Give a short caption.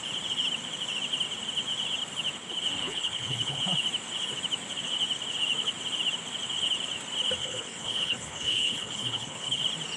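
Night insects trilling in a dense, unbroken chorus at a high pitch, with a thinner, still higher steady buzz above it.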